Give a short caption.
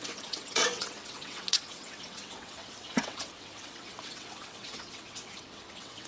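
Kitchen cooking sounds: running or splashing water and liquid, with scattered sharp clinks and knocks of utensils over a faint steady low hum.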